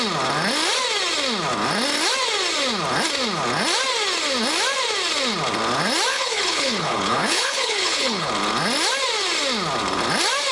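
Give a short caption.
Nitro engine of an XRAY RC buggy revved again and again in quick throttle blips.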